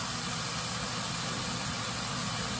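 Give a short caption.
Dried anchovies and shishito peppers sizzling as they are stir-fried in a frying pan, over a steady low hum, with occasional light clicks of the spoon and chopsticks against the pan.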